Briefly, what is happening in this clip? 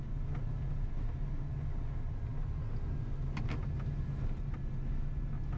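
Diesel engine of a snow-plowing machine with a front plow blade running steadily, a low, even drone.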